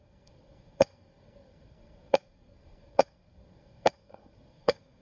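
HPA-powered airsoft SR-25 DMR firing six single shots, about one a second, while aimed at an opposing player.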